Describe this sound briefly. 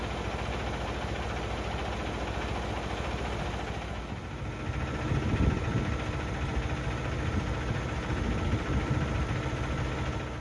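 Peterbilt 579 semi truck's diesel engine running at idle, swelling louder a few times.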